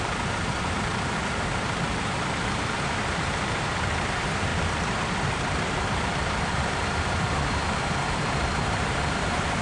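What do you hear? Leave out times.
Steady street and traffic noise as a tram rolls slowly in and stops at the platform.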